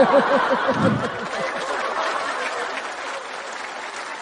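Studio audience laughing and applauding after a punchline. A loud run of 'ha-ha' laughter in the first second gives way to steady clapping.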